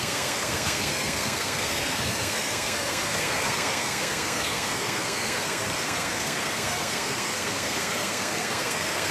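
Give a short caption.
Torrential downpour: heavy rain pouring down in a steady, dense hiss.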